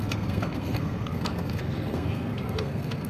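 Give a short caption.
A dog lapping water from a stainless steel bowl: a steady run of quick, wet laps and small splashes.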